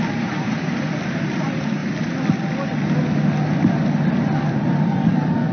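Stadium crowd at a cricket match: a steady background of many distant voices and noise, with a few faint ticks.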